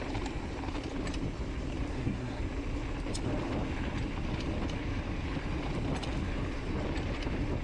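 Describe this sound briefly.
Mountain bike riding fast down a dirt singletrack: a steady rumble of knobby tyres on the dirt and rattle of the bike, with wind rushing over the microphone and a few sharp clicks and knocks from the trail.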